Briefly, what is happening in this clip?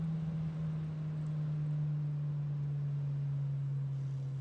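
Honda B16A2 1.6-litre DOHC VTEC four-cylinder, with a Spec-D Tuning cat-back exhaust, heard from inside the 1999 Civic Si's cabin on the highway.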